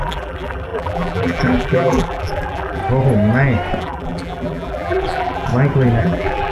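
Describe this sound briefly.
A basketball bouncing on a hardwood gym floor during a free throw and the play that follows, over a steady crowd hubbub.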